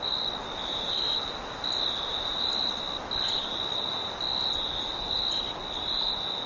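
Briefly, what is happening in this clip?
Crickets chirping in a night chorus.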